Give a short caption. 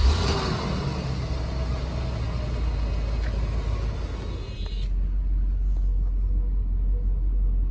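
A 1988 Mercedes-Benz 560SL's 5.5-litre V8 starting up.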